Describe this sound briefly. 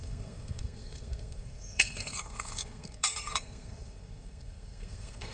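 Metal spatula clinking and scraping against an aluminium pot of boiling soup, with a few sharp clanks.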